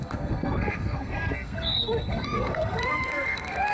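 Many voices of players and spectators talking and calling out at once, with a brief high whistle blast about halfway through.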